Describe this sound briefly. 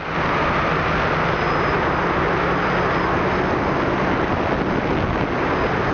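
DJI F550 hexacopter's six electric motors and propellers humming steadily in flight, heard through a GoPro mounted on the frame, with a constant high whine above the hum.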